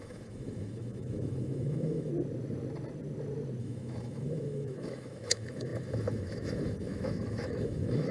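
Wind rumbling on the microphone, with small waves lapping at a kayak's hull. One sharp click sounds a little past halfway.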